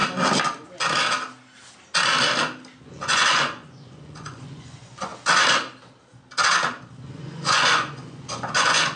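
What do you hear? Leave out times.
A steel chisel scraping and cutting a wooden nadhaswaram body as it turns on a hand-pulled rope lathe.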